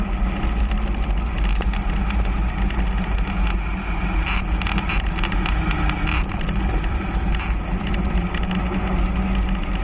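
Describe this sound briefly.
Loud, steady wind buffeting the camera microphone on a mountain bike descending fast on asphalt, with the hum of its hard-pumped all-terrain tyres on the road.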